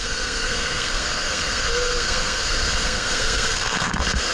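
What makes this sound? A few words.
river rapid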